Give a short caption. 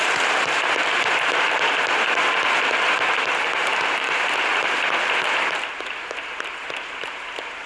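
Large audience applauding.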